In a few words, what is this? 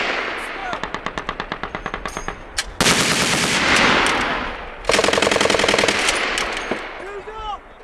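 grenade launcher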